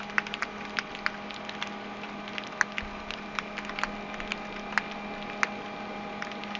Valparaíso, Valparaíso Region, Chile - Snapping shrimp and motors in Muelle Prat